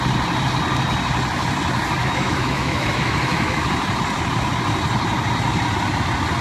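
Fire engine's diesel engine idling steadily, an even low rumble.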